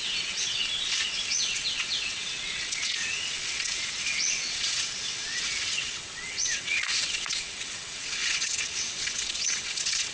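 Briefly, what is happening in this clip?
Small birds chirping busily throughout, over dry leaf litter rustling. Every so often wooden branches crack and knock sharply as they are dragged and set down.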